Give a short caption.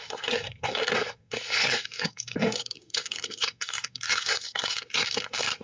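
Foil wrapper of a trading-card pack being torn open and crinkled by hand, a run of short sharp tears and crackles.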